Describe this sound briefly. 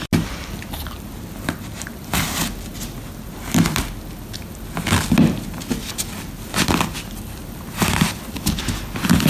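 Akita puppy pawing and mouthing a cloth towel on carpet: faint, irregular soft taps, rustles and bites scattered through.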